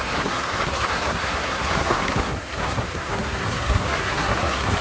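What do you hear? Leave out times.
Steady rush of a large volume of air moving through a commercial VAV box and its ductwork, loud enough to drown out other sounds.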